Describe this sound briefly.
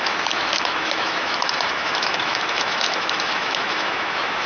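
Raccoons foraging and eating.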